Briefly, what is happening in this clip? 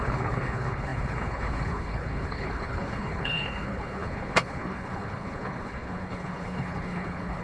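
A car being driven, heard from inside the cabin: steady engine and tyre noise, with the low engine hum changing pitch a few times.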